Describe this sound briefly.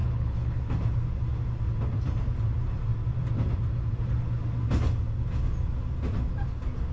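KiHa 120 diesel railcar running along the line, heard from on board: a steady low diesel engine drone with a few sharp clicks and knocks scattered through it.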